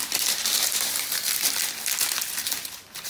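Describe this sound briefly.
Sheets of newspaper crumpling and rustling as they are unwrapped by hand, in uneven bursts with a couple of brief pauses.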